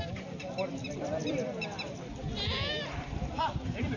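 Voices of players and spectators at a kabaddi match: the raider's chant and shouting, with a shrill warbling cry about two and a half seconds in and a short loud shout near the end.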